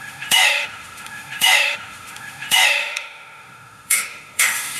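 Metal bowl or pan struck five times, each strike ringing on: three loud clangs about a second apart, then two softer strikes close together near the end.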